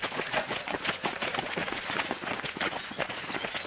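Footsteps of a stream of runners passing close by on a path: a dense, irregular patter of many overlapping footfalls.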